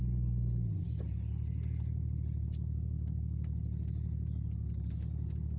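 Off-road vehicle's engine, heard from inside the cab, held at raised revs and then dropping back to a lower steady run about half a second in as it creeps along.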